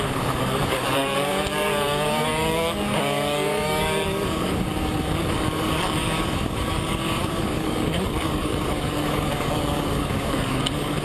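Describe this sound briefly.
Racing kart's engine heard on board at full race pace. It revs up hard out of corners.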